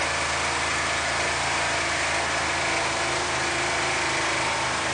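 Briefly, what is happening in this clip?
An 85 Dodge 250 van's V8 running loudly and steadily while it overheats and is being blown up, with a strong hiss over the engine note.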